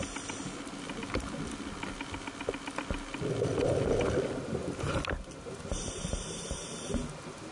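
Scuba diver breathing through a regulator underwater: a burst of exhaled bubbles about halfway through and a hissing inhale a couple of seconds later, with scattered sharp clicks.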